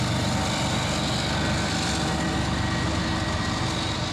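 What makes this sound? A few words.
diesel locomotive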